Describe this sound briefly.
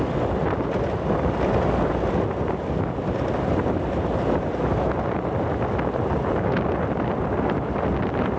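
Steady wind rushing over the microphone of a camera on a moving motorbike, with the bike's running and road noise blended in. No single event stands out.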